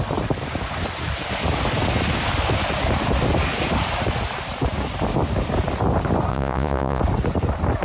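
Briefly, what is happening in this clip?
Ocean surf washing and breaking close by, with wind buffeting the microphone.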